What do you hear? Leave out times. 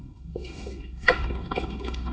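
Chewing and mouth sounds of a man eating macaroni and chicken Kiev close to the microphone, over a steady low hum. A few sharp clicks stand out.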